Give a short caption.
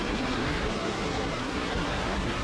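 Steady wash of sea surf breaking on the rocks, mixed with wind noise on the microphone.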